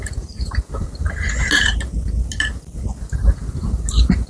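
Spoons and dishes clinking and tapping at a dinner table as sambal is scooped from a stone mortar: scattered light knocks, one sharper clink a little under two seconds in and two more taps near the end.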